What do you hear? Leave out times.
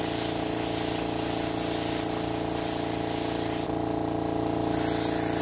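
Small electric compressor switching on and running with a steady hum while a spray gun hisses, spraying a wood finish.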